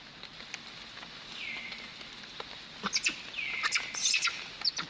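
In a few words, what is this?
animal calls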